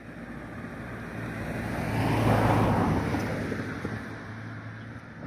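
A car passing by on a road: a rushing tyre and engine noise that grows to its loudest about halfway through, then fades away.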